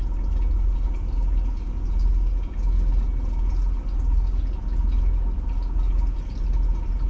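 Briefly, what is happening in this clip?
Solenoid coolant valve of a cryostat for a spectrophotometer ticking as it opens and closes.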